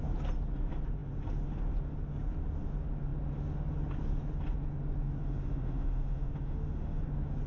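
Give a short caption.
Steady low engine drone and rolling noise heard from inside the cab of an off-road SUV being pulled through deep snow on a tow strap.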